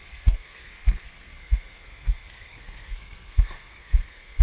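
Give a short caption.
Wind rumbling on the microphone.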